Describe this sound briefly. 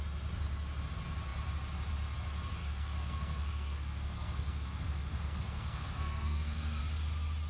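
Scania DC9 9-litre inline-six bus engine pulling under way with a loud, high-pitched whistle from a leaking turbocharger.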